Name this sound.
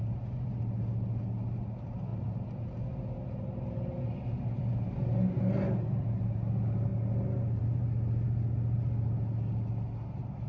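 car engine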